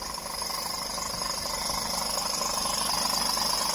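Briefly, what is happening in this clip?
Scania R410 truck's inline-six diesel engine idling steadily, with a steady high whine over the low running sound.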